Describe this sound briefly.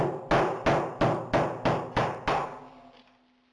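A hammer striking a hard object: one blow.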